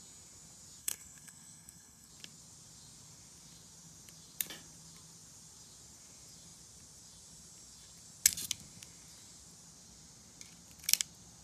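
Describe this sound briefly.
Scattered sharp clicks and taps of a small screwdriver and fingers prying plastic electrical connector latches loose on a 62TE transmission solenoid pack. There are about seven separate clicks over a faint low hum.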